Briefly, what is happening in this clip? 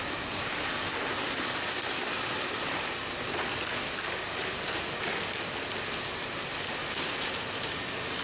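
Steady hiss of shop room noise, with scattered light clicks and taps.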